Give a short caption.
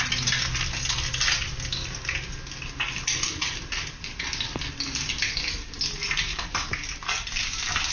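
Hot oil sizzling and crackling steadily around a threadfin fish fillet pan-frying in a nonstick pan.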